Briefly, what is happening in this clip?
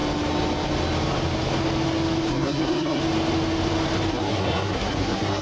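A Volvo B7TL double-decker bus on the move, heard from inside: engine and running noise topped by the loud whine of its cooling fan.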